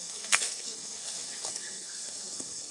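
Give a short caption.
Elephants browsing in dry brush: faint rustling and scattered ticks of twigs.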